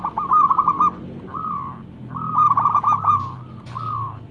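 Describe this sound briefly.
Zebra dove (perkutut) cooing.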